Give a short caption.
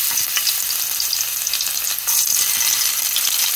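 Greens sizzling as they are stir-fried in a hot pan, a steady hiss with scattered small crackles that starts abruptly.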